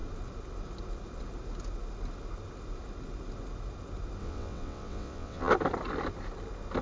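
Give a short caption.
Steady low road and engine rumble of a car driving on a snow-covered road, heard from inside the car.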